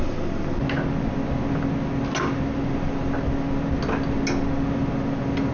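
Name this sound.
hand tools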